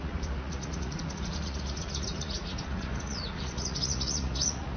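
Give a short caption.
Purple sunbird calling.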